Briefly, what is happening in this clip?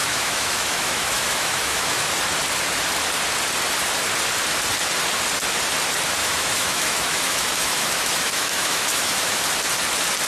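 Steady rain falling on a swimming pool and wet tiled terrace: an even hiss that grows slightly louder over time, with sharper close raindrop ticks in the later part.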